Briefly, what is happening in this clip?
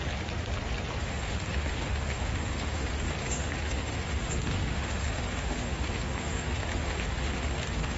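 Steady rain falling, with scattered sharp drips.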